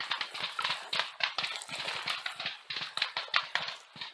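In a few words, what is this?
leaves rustling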